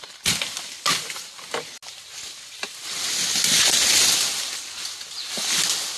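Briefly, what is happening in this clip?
Machete chopping into bamboo stems: repeated sharp knocks, often in quick runs.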